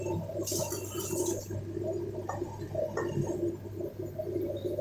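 Thick potato curry bubbling in an aluminium pot, a continuous low gurgling, with a brief hiss about a second in.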